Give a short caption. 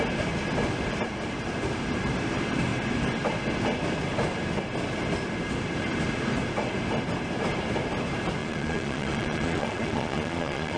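Trenitalia Frecciarossa ETR 500 high-speed train rolling past at low speed, its wheels clicking over rail joints and points.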